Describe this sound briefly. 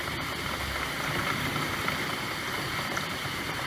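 Steady falling rain, an even hiss that keeps up without a break.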